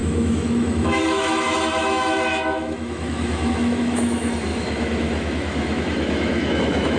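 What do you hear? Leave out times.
Freight train with two diesel locomotives approaching, engines running with a low drone.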